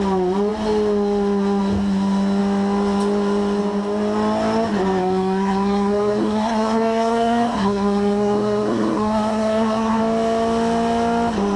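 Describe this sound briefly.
Renault Clio Cup race car's engine heard from inside the cabin, pulling hard: its pitch climbs steadily and drops sharply at each of several gear changes.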